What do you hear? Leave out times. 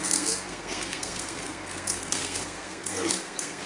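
Small magnetic balls clicking and snapping together in quick, irregular taps as they are joined by hand into a bracelet.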